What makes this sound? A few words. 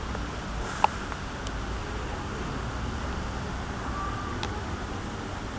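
ambience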